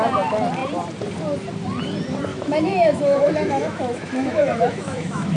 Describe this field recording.
In a quiet park, wind in the sycamores and some young people discussing.